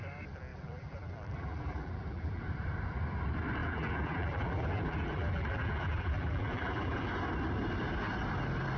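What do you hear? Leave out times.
Airbus A330-300 twin turbofan engines at takeoff thrust during the takeoff roll and climb-out, noisy and continuous.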